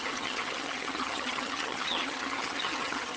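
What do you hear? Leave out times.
Steady rush of a trickling stream.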